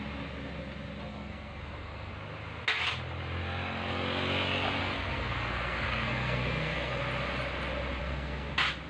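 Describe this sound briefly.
A motor vehicle engine running steadily in the background.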